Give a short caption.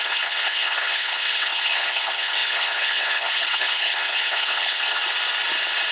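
Life-sized LEGO vacuum engine running steadily on suction from a vacuum hose. It makes an even, high, whirring mechanical noise with no low end, and a thin high whine runs through it without change.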